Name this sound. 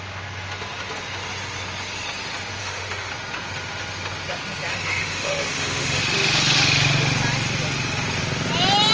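engine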